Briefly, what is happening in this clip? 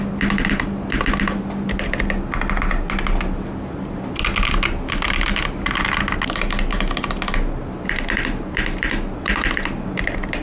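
Typing on a foam-dampened custom mechanical keyboard with PBTFANS Deep Sea Predator PBT keycaps: quick runs of key clacks broken by short pauses.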